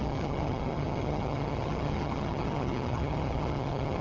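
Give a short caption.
Wind rushing over the microphone of a paramotor in an engine-out glide. It swells and drops.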